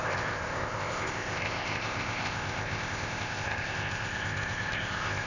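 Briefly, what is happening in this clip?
Craftsman gas pressure washer's small engine running steadily, now that the automatic choke has been put right.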